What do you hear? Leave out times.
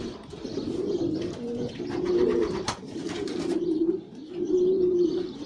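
Racing pigeons cooing in their loft.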